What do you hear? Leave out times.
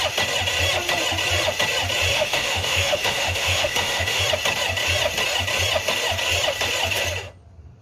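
Multi-cylinder diesel engine running steadily with its rocker cover off, a rhythmic chugging.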